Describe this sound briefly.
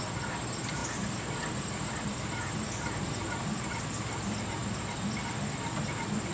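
Paillard 'Mercure' hot air (Stirling-cycle) fan running: a faint, quick, even ticking from its engine and crank linkage, over a steady high-pitched whine.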